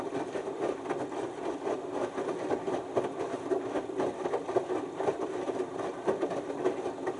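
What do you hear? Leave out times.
LG TurboWash 6 Motion front-loading washing machine's drum turning during the first rinse, tumbling wet laundry and water with a dense mechanical churning.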